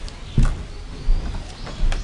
wooden floor, Tofukuji gardens, Kyoto - walking
gardens sonority, from veranda, steps
Kyōto-fu, Japan